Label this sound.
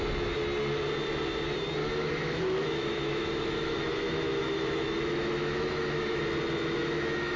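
quadcopter drone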